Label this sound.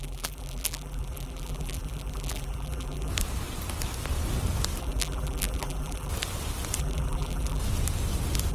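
rain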